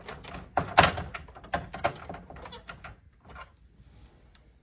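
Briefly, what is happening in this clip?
Socket ratchet clicking in quick runs as nuts are tightened down onto threaded studs, with a few louder metal knocks in between.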